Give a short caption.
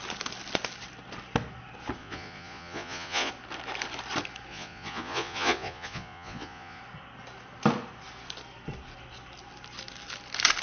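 Packaging of a box of Contenders football cards being torn open and crinkled by hand, in short irregular rips and rustles.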